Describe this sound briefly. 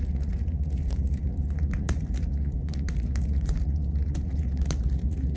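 Budgerigars cracking and husking seed in a hand: a steady stream of small, irregular crisp clicks and crackles from their beaks. A low steady hum runs underneath.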